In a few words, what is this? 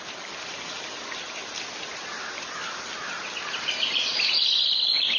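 bird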